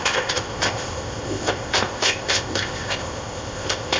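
Tarot deck being shuffled overhand: a run of sharp, irregular snaps of cards dropping from one hand onto the other, with a short lull partway through.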